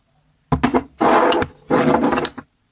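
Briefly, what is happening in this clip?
Drinking glasses being set down on a cabinet shelf: a long string of separate clinks and knocks of glass against the shelf and against other glasses, with short silences between.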